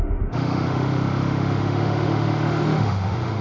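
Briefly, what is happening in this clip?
Modified Yamaha R15 V3's 155 cc single-cylinder engine running steadily while the bike is ridden.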